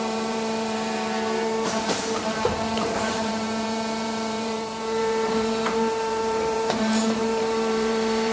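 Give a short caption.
Hydraulic power unit of an Eaton Leonard VB40 CNC tube bender running.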